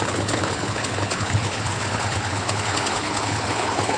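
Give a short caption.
Model train of a Class 67 diesel locomotive and coaches running on the layout's track: a steady motor whirr with the wheels running on the rails.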